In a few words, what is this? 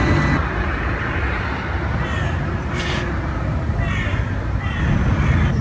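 bird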